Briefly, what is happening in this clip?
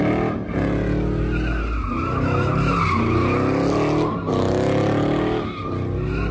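Pickup truck doing donuts.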